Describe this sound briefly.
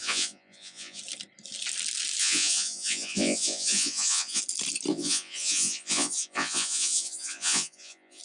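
Tangled costume jewelry being handled: metal chains and faux-pearl cluster necklaces jangling and clicking against each other.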